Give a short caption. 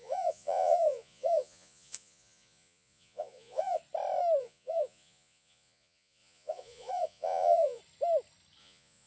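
Spotted dove (tekukur) cooing its 'kuk 1' call over and over.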